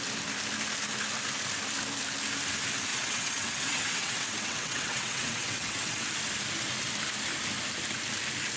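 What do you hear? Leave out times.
Several battery-powered Plarail Advance toy trains running on plastic track: a steady whirring of small motors and gears mixed with the rattle of wheels over track joints.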